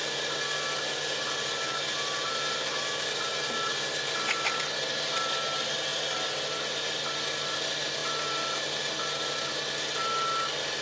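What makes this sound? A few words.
backup alarm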